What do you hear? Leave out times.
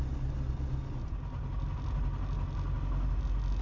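Light aircraft piston engine and propeller running steadily on the ground at about 2000 rpm, heard from inside the cockpit as a steady low drone.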